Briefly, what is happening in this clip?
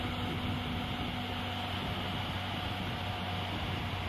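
Tata Hitachi EX200 LC crawler excavator's diesel engine running under load as the machine climbs onto a truck's flatbed.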